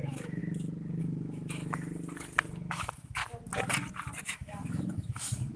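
Small motorbike-type engine of a homemade four-wheel buggy idling steadily, then running less evenly after a sharp click about halfway through, as the driver works the gear lever.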